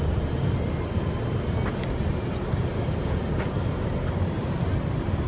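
Low, steady outdoor rumble with a few faint clicks, as heard on a handheld camera's microphone while walking a residential street.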